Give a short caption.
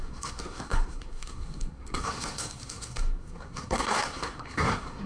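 Foil-wrapped hockey card packs from a cardboard blaster box being handled and opened: irregular crinkling and rustling of the wrappers, with tearing as a pack is ripped open.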